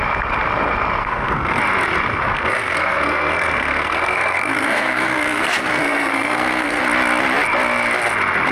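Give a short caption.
Dirt bike engine being ridden hard, its pitch rising and falling with the throttle through the corners and straights.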